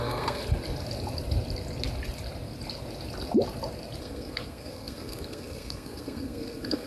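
A single small water plop, a quick rising 'bloop', about three seconds in, as a fish sucks at floating bread on the pond surface; otherwise faint, with a couple of soft low thumps early on.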